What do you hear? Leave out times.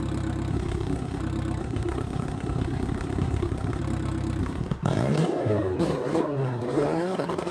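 Turbocharged K20 four-cylinder in a Honda Civic idling steadily.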